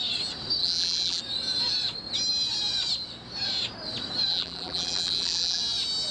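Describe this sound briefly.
Sea otters squealing over and over: high-pitched, whistling calls that rise and fall in pitch, almost without a break.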